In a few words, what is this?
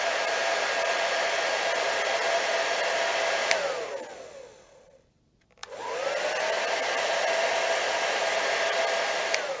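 hair dryer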